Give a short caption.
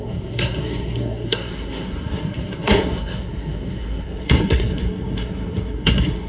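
A few short, sharp knocks and clicks.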